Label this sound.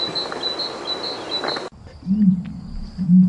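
peacock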